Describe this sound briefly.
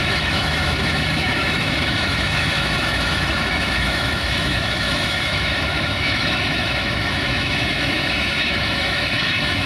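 Freight train of grain hopper wagons rolling slowly by, hauled by a 060-DA (LDE2100) diesel-electric locomotive.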